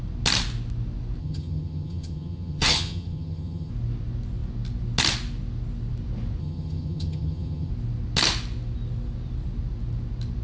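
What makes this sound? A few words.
BB pistol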